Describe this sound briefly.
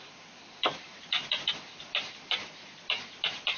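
Stylus tapping and clicking on a tablet's glass screen during handwriting: light, irregular taps that come in small clusters, with short gaps between.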